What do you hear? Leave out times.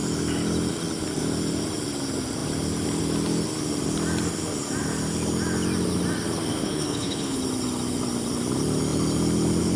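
Insects trilling steadily, with fine rapid pulsing in the high range, over a low droning hum that slowly wavers up and down in pitch.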